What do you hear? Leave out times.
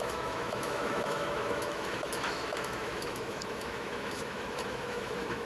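Rain and wet-road noise heard from inside a moving car, with a steady hum underneath.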